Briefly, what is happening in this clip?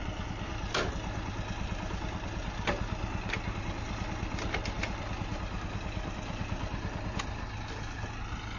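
Massey Ferguson 241 DI tractor's three-cylinder diesel engine running.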